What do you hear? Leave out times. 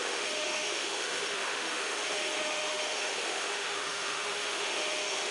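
Dyson DC41 Animal Complete upright vacuum cleaner running steadily: a rush of air with a steady whine.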